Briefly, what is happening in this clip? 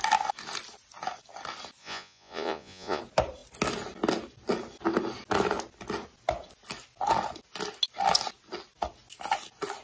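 Close-miked chewing and crunching of edible chalk and clay paste in the mouth.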